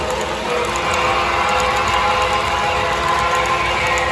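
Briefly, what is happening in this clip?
HO scale model trains running.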